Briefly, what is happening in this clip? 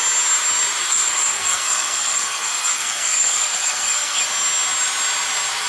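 A motor-driven tool running steadily: a loud, even rushing hiss with a thin high whine held nearly level on top.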